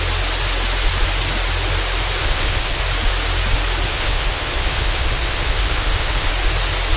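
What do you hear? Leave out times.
Loud, steady static hiss with a low electrical hum underneath, unchanging throughout; no puppy or room sounds stand out above it.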